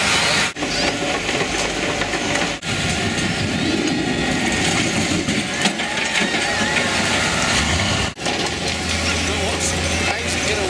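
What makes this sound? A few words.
horn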